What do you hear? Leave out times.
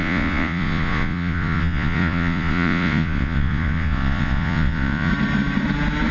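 IAME X30 125 cc two-stroke single-cylinder kart engine at racing revs, heard onboard.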